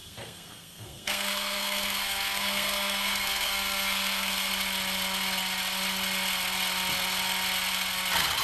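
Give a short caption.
A battery-powered toy jet airliner running: its small electric motor whirs steadily with a constant hum as the toy moves about.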